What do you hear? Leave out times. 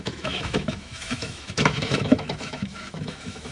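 Wooden top panel of a flat-pack cat house being fitted and pushed down onto the side panels' pre-set bolts.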